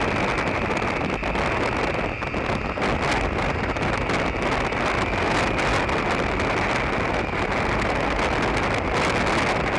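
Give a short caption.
Wind rushing over the camera microphone on a moving Derbi Terra Adventure motorcycle, with its engine running steadily beneath.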